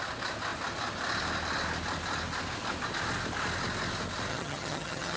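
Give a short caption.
Show trucks' diesel engines with open exhaust pipes running loud as the trucks pull away, in two swells.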